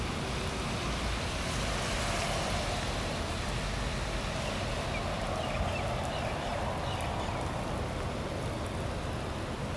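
Steady hiss of rain falling on a paved street and road, with a low wind rumble on the microphone.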